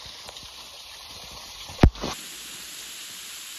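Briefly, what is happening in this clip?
Steady hiss of falling water from a small waterfall.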